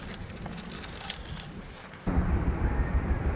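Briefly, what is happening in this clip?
Wind and road noise on a bike-mounted camera's microphone while riding over pavement.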